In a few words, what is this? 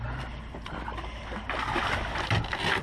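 water splashing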